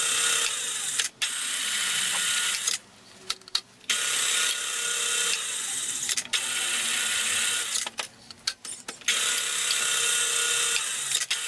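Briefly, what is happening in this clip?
Vertical milling machine spindle power-tapping holes in an aluminium hub.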